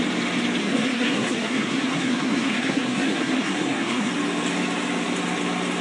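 Running saltwater reef aquarium: a steady rush of circulating, bubbling water with a low, steady hum underneath.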